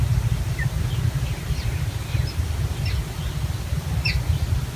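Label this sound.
birds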